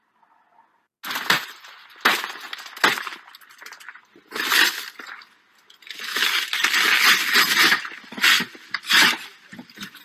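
A car's side window being smashed, heard from inside the car. Starting about a second in come several sharp blows on the glass, about a second apart, then a longer stretch of breaking, crunching glass with further blows.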